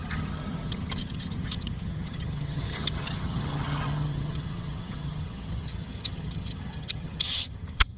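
An aluminium soda can wrapped in burnt firecracker casings being handled and turned over by hand: scattered light clicks and papery crackle, with a short louder hiss about three-quarters through and a sharp click just after it. Under it runs a steady low hum like a vehicle engine.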